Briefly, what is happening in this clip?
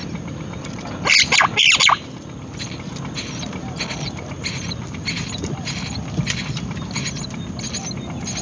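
Great mynas at the nest: a steady run of short calls and small rustles.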